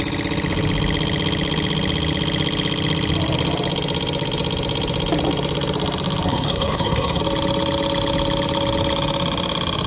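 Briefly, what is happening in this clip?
Small laminar-flow Stirling engine running steadily on an alcohol lamp's flame, its flywheel spinning with a fast, even rhythmic clicking.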